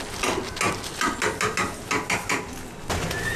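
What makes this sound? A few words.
plastic bag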